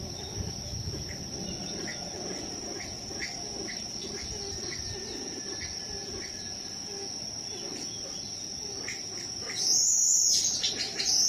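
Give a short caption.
A steady, high-pitched insect chorus.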